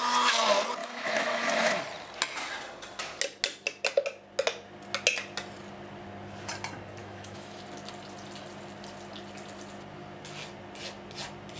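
Stick blender motor running for about two seconds as it purees raspberries in a glass jug, then stopping. Light clinks and taps of glass and metal follow, with faint pouring of the puree into a metal sieve and a spoon working it through.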